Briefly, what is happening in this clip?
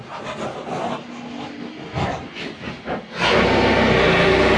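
Knocks and handling rustle.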